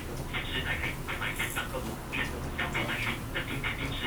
Taishan District, New Taipei City - Guide dog and owner
Guide dog and owner, Binaural recordings, Zoom H6+ Soundman OKM II
24 December 2013, ~18:00